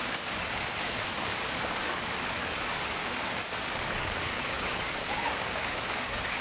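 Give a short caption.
Water pouring over a stone ledge into a pool, a steady splashing rush that stays level throughout.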